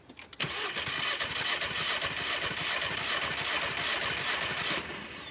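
Starter cranking a Volkswagen Jetta GLI's turbocharged four-cylinder engine for about four seconds without it firing, then stopping. The coils are removed for a compression test, and this cylinder reads a little over 150 psi.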